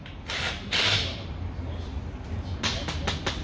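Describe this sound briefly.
Metal-on-metal creaks and scrapes from a shop engine hoist's hydraulic jack and ram being worked by hand.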